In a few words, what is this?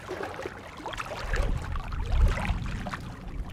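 waves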